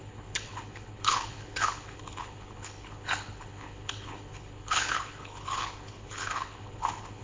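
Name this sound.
chewing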